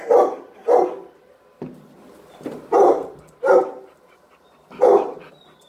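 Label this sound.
dog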